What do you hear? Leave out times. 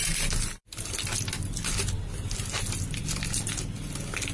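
A hand mixing raw potato sticks into thick, wet gram-flour batter in a steel bowl, making many small sticky crackles.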